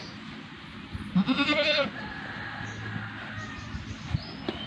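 A goat bleats once, about one and a half seconds in: a short, wavering call under a second long.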